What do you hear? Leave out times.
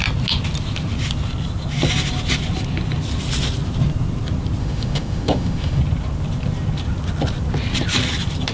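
Carving knife whittling a small wooden figure: short scraping slices through the wood, with scattered sharp clicks as the blade cuts in and chips break away, over a steady low hum.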